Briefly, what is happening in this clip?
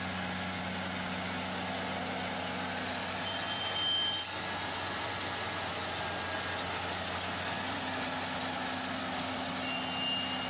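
JCB Fastrac 3200 tractor running steadily while it pulls a Lely Welger RP 435 Master round baler baling oat straw. A constant engine drone sits under the steady noise of the baler's pickup and machinery at work.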